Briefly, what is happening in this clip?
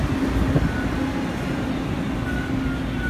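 TTC T1 subway train pulling into an underground station and slowing to a stop: a steady low rumble with a constant hum.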